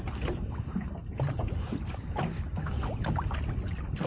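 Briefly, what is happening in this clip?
Irregular knocks, clicks and handling noises aboard a small fishing boat, over a steady low rumble.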